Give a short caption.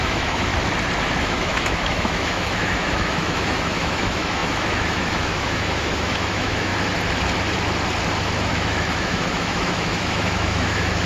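Fast-flowing creek water rushing over rocks, steady throughout, with the low steady hum of a Land Rover Discovery 1's 300Tdi four-cylinder turbodiesel crawling slowly down a rock step toward the water.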